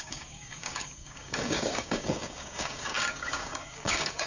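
Metal clicks and clanks of a manual hand winch being handled, with cardboard packaging rustling; a single sharp knock about three and a half seconds in is the loudest sound.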